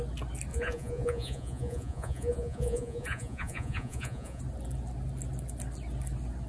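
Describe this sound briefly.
A cat eating from a plate close by, its chewing making many small wet clicks.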